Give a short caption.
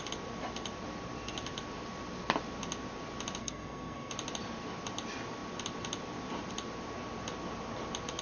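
Wired gaming mouse buttons clicking in quick pairs and triples, double-clicks selecting words on screen.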